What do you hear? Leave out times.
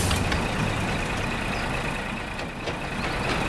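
Steady heavy-vehicle engine running for a toy combine harvester driving along.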